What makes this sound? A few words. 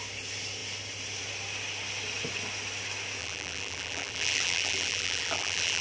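frying food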